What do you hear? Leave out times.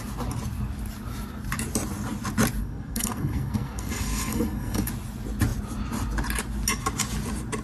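Small precision screwdriver working tiny screws out of the aluminium casing of an Apple USB SuperDrive: faint metal-on-metal scratching with scattered small clicks.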